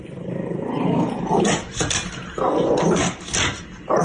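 Chihuahua growling low and getting louder, then breaking into a run of short, sharp barks and growly yaps from about one and a half seconds in.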